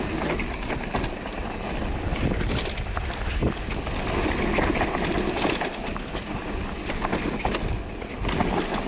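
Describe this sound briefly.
Radon Deft e-mountain bike riding down a dirt trail covered in dry leaves: continuous tyre noise on dirt and leaf litter, with the bike rattling and knocking over bumps many times, and wind on the microphone.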